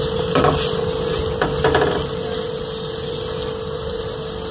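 Metal spoon stirring mashed potato in ghee in a metal kadhai: a few light clinks and scrapes against the pan in the first two seconds, over a faint steady hum.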